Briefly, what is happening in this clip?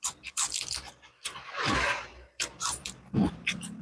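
Close-up chewing of a mouthful of raw green lalapan leaf and rice.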